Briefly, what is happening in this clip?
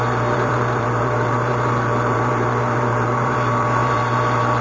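Metal lathe running steadily: a constant motor hum with a few steady whining tones above it and no change in speed.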